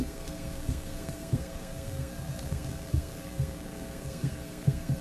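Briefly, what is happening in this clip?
Steady electrical hum from the church sound system, with irregular soft low thumps.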